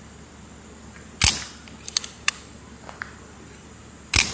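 Metal clicks of a Colt Woodsman Match Target .22 pistol's action being worked by hand. Two sharp, loud clacks about three seconds apart, with a few lighter clicks between them.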